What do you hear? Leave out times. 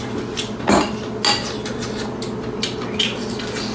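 Sharp metallic clinks of a stainless-steel bowl and dishes being handled, four loud ones spread out with a few fainter ones between, each ringing briefly.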